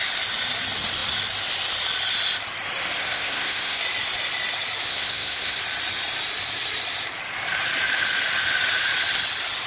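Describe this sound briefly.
Angle grinder with a sanding disc sanding a wooden vase as it spins on a wood lathe: a steady abrasive hiss, broken a few times by short dips where the disc comes off the wood.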